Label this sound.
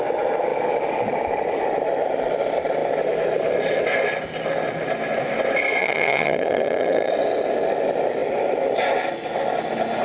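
RC truck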